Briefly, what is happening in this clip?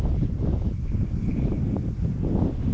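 Strong wind buffeting the microphone: a loud, uneven, low rumble.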